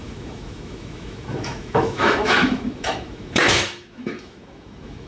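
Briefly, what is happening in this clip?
Pneumatic 18-gauge brad nailer firing brads into pallet-wood boards.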